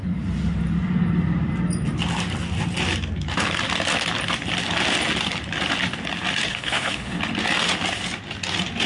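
Cloth rustling and crackling as a suit is lifted and unfolded by hand, starting about two seconds in, with metal bangles clinking.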